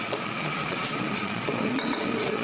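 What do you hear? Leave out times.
Noodles stir-frying in a steel wok over an open fire.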